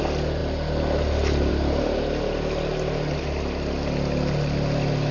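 Distant vehicle engine running, a steady low drone that seems to come closer and then go further away, over the flow of a shallow rocky creek.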